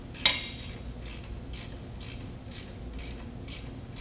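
A 1/2-inch ratchet socket wrench clicking about twice a second as it is swung back and forth, tightening a lock nut onto a bolt. One sharper metal clack sounds about half a second in.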